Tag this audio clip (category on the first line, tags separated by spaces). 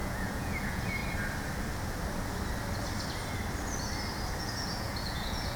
Soundscapes > Nature
artistic-intervention raspberry-pi alice-holt-forest